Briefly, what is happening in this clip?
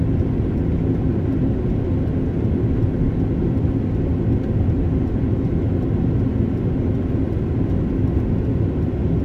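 Steady low rumble of road and engine noise heard inside a car's cabin while driving.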